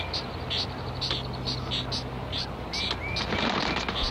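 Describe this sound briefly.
Pileated woodpecker nestlings begging.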